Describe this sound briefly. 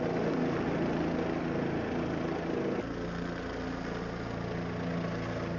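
Helicopter engine and rotor noise heard from on board in flight.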